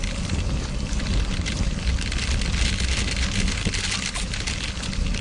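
Wind rushing over a bike-mounted action camera's microphone at about 24 mph, over the steady crackle of knobby bicycle tyres rolling on packed gravel strewn with small rocks.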